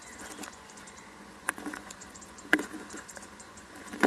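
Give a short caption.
Owl shifting about on the floor of a wooden nest box: irregular scratching and rustling with sharp clicks and knocks of claws and bill against the wood. A few of the knocks are much louder.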